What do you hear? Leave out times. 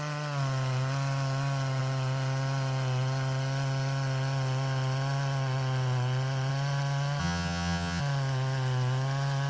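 G444 clone chainsaw, a two-stroke saw with a 36-inch bar and full-chisel chain, running at full throttle under heavy load while cutting through a big green hardwood log. The engine note holds steady with slight sags.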